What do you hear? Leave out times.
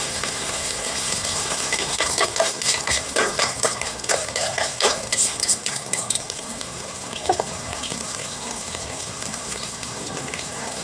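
Roti frying in oil on a flat round griddle, a steady sizzle.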